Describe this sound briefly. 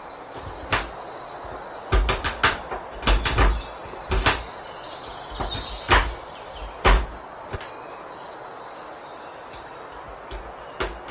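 Chef's knife chopping a bar of dark chocolate on a bamboo cutting board: sharp knocks of the blade hitting the wood in irregular clusters, with pauses in between. Faint high falling chirps can be heard a few times.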